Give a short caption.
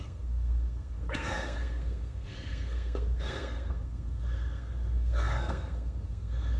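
A man breathing hard through his mouth, out of breath after a set of high knees.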